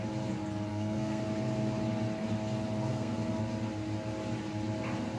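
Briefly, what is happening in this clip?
A steady motor hum with several held tones at an even level.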